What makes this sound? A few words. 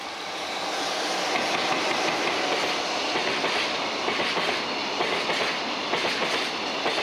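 freight train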